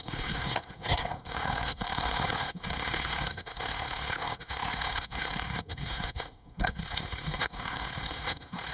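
A laser-cut metal indexing plate rubbed back and forth on an abrasive sheet to deburr and clean up its face. It makes a rasping scrape in strokes with short gaps about once a second, and a few sharp clicks as the plate knocks or shifts.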